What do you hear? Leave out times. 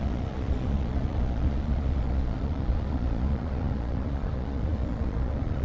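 Steady low rumble of city traffic, with no distinct events, and indistinct voices mixed in.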